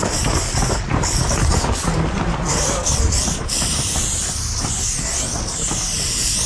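Aerosol spray-paint can hissing as paint is sprayed onto a metal cabinet. It comes in short spurts for the first few seconds, then from about four seconds in becomes one long, unbroken spray that wavers as the can sweeps across the surface.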